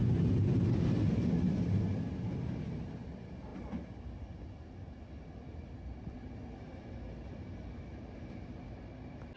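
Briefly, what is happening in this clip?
Passenger coaches of a departing electric-hauled train rolling past on the rails, a low rumble of wheels and bogies that grows as the train gathers speed, echoing in an underground station.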